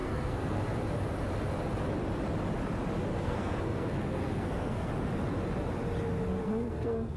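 Steady wind rush over the microphone of a motorcycle cruising at road speed, with the engine running under it.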